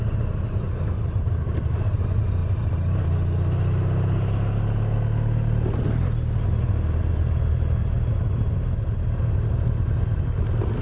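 Honda VFR1200X's V4 engine running steadily as the motorcycle rides along a winding road, heard from the rider's position with road and wind noise.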